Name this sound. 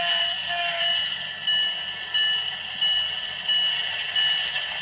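locomotive bell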